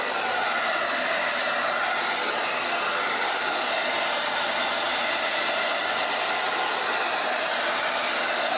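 Handheld hair dryer running steadily: a constant rush of air with a faint motor whine, blowing over freshly applied chalk paste on a stencil transfer to dry it.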